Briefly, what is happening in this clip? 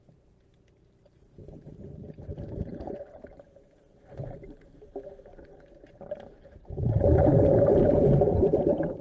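Scuba diver breathing through a regulator underwater.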